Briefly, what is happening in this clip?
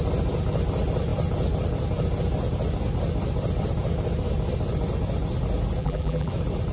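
Chevrolet Camaro SS 6.2-litre V8, fitted with an aftermarket cam and long-tube headers, idling steadily.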